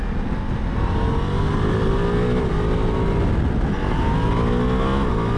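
Ducati Multistrada V4 Pikes Peak's V4 engine accelerating hard. Its pitch climbs and then drops sharply at each of about three quick upshifts.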